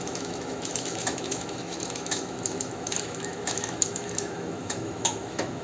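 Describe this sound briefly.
Water simmering in a covered stainless steel pot: a steady hiss with scattered small pops and ticks from bubbles bursting under the lid.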